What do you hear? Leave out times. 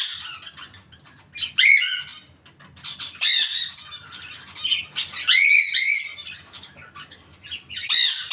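African grey parrot squawking and calling over and over: loud, sharp calls in quick clusters with short pauses between them.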